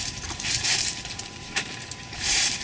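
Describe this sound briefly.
A dromedary camel browsing in a leafy tree.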